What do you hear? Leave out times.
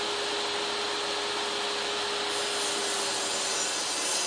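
A few sharp knocks.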